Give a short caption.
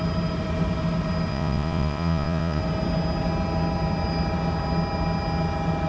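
Helicopter in flight heard from inside the cabin: a loud, steady drone of engine and rotors, a constant low hum under several steady higher whining tones.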